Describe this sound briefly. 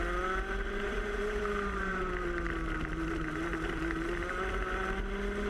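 Two-stroke racing kart engine heard onboard at race pace.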